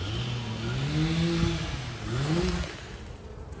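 A motor vehicle's engine accelerating. Its hum rises in pitch for over a second, drops back, then climbs briefly again before fading.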